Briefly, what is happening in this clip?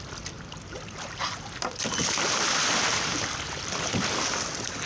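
Kayak paddle strokes dipping and splashing in river water.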